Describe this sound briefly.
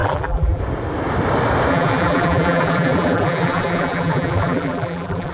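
Quarry blast in a basalt quarry.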